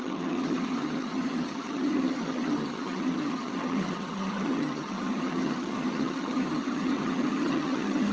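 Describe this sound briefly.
Vitamix 750 blender motor running steadily, blending hot potato soup as cooked chicken is added through the lid opening.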